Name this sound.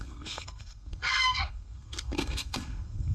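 rooster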